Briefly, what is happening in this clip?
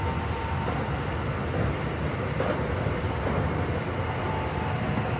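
A Keio 5000 series electric commuter train running, heard from inside a passenger car: a steady rumble of wheels on rail with scattered clicks.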